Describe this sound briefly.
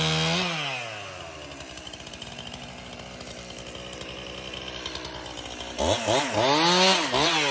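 Two-stroke chainsaw cutting fallen pine limbs.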